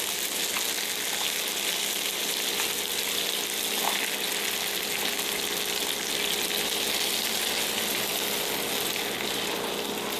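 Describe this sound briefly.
SPAM sticks and shimeji mushrooms sizzling in a frying pan on an induction hob.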